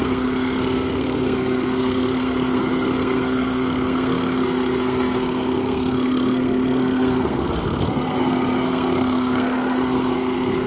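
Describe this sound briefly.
Small engine of a portable track machine running steadily at a constant pitch.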